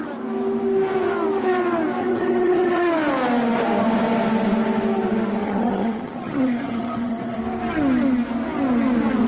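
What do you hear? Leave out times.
IndyCar 2.2-litre twin-turbo V6 engines at racing speed.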